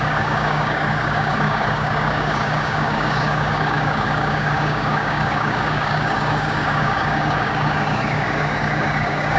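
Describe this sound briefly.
Tracked excavator's diesel engine idling steadily.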